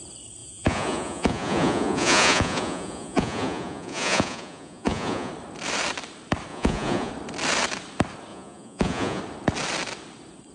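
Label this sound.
fireworks cake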